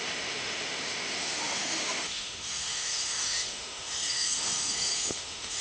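Gravity-feed paint spray gun hissing as compressed air atomises paint onto a car body panel. The hiss is steady for about three seconds, then comes in three bursts of about a second each with short gaps, as the trigger is pulled for each pass.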